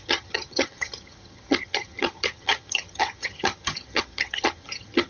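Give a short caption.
Close-miked chewing of raw spoon worm sashimi.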